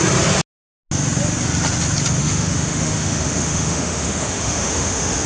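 Steady outdoor background noise, an even hiss over a low rumble, cut by a half-second dropout to dead silence about half a second in.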